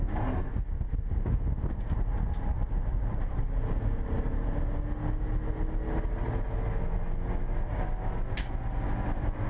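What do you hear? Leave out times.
Porsche 944 race car's four-cylinder engine heard from inside the stripped cockpit, revving up hard through several upshifts as the car accelerates to about 75 mph, easing off for a braking zone.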